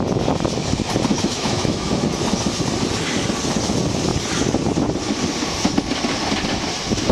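Meitetsu 2000 series μSKY electric multiple unit running through a station at speed close by: steady running rush with wheels clicking rapidly over the rail joints.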